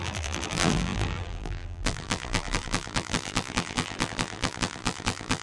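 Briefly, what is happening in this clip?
Rapid gunfire from a drum-fed long gun.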